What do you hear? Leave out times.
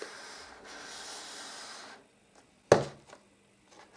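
Cardboard product boxes set down on a small table.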